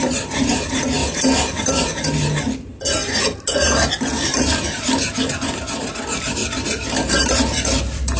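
Wire balloon whisk stirring a thickening caramel milk-and-cornflour pudding mixture in a granite-coated pan, the metal wires scraping and sloshing in quick repeated strokes. The stirring breaks off briefly about two and a half seconds in.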